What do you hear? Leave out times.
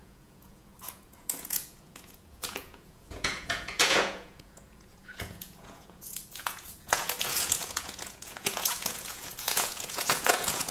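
Clear plastic shrink-wrap being picked at and torn off a small cardboard box, crinkling and crackling.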